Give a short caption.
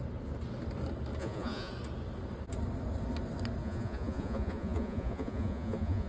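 Steady low running hum of the air-conditioning equipment, with a few light clicks as the plastic caps on a PVC condensate drain tee are handled.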